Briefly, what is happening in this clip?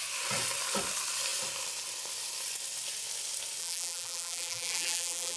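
Oyster mushrooms sizzling and searing in hot oil in a cast iron pan, with small pops and crackles.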